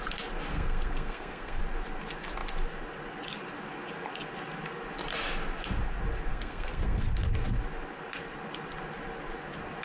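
Small precision screwdriver turning out tiny screws in a Shimano Sustain spinning reel: faint, scattered metallic clicks and ticks of the tip and screws, with soft low bumps as the reel is handled, twice.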